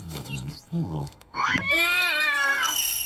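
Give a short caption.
A man's low mumbling.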